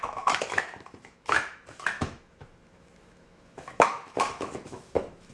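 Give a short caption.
Blue plastic sport-stacking cups clattering as they are rapidly stacked up and down by hand on a stacking mat: quick runs of sharp plastic clacks.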